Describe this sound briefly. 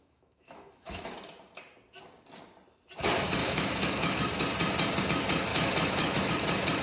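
Vespa P200e scooter's two-stroke engine with a Pinasco 225cc cylinder being kick-started: a few clunks from the kickstart.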